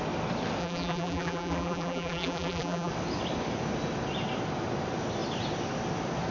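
A bird calling in short chirps about once a second over a steady low background rumble.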